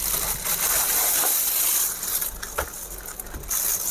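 Clear plastic bag crinkling and rustling as a demolition hammer is pulled out of it, loudest in the first two seconds, then softer with a couple of light knocks.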